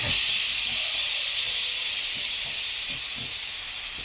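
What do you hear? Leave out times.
Wilesco D20 toy steam engine's boiler venting steam by hand to release its pressure: a short puff.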